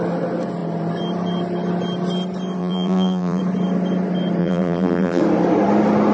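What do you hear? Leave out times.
Heavy diesel asphalt-paving machinery running steadily, a continuous engine drone with a steady low pitch.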